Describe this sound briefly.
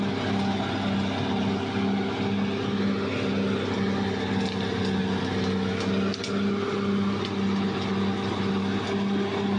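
Caterpillar D6R XL crawler bulldozer's diesel engine running steadily.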